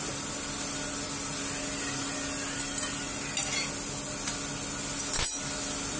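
A metal utensil lifts and flips a roti on an iron tawa: a few light clicks and scrapes, then one sharp clack of metal on the griddle about five seconds in. Under it runs the steady hiss of the gas burner set on high.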